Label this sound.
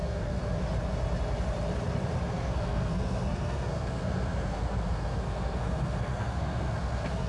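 freight train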